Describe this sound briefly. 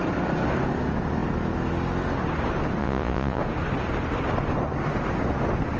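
Motorcycle engine running under way, buried in heavy wind rush on the microphone.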